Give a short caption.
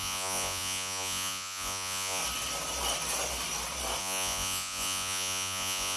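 Electric hand mixer running steadily with a thin whine, its beaters whisking egg whites in a glass bowl, beating them toward stiff peaks.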